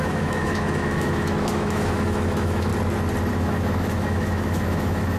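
Alexander Dennis Enviro400 Trident double-decker bus heard from inside the lower deck while under way: a steady low engine and driveline drone over road noise, with faint ticks and rattles on top.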